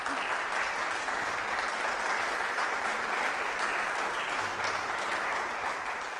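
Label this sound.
applause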